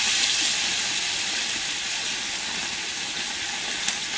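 Masala-coated mackerel frying in hot coconut oil in a pan. The sizzle jumps up sharply as a piece of fish goes into the oil, then holds as a steady hiss, with a light click about four seconds in.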